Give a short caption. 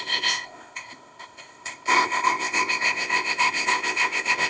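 Needle file rasping back and forth across the steel spine of a knife blade held in a vise, cutting decorative notches: fast, even scraping strokes with a steady ringing note through them. The filing stops briefly several times.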